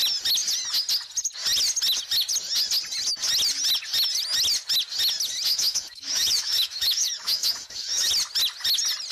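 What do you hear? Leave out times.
Sunbirds twittering in a rapid, unbroken stream of high-pitched chirps: a lure-call recording of konin sunbirds used to draw wild birds in.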